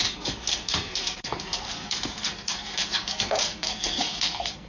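A dog's claws clicking on a hardwood floor as it moves about, a run of quick irregular taps that stops near the end.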